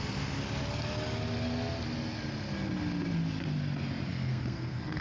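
Sport motorcycle engine heard from trackside as a bike rides through a corner on a race circuit. The engine note rises over the first two seconds as it accelerates, then falls away from about three seconds in as the bike moves off, over a steady low rumble.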